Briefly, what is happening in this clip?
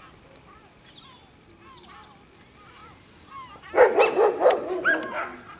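Hunting dog barking in short bursts.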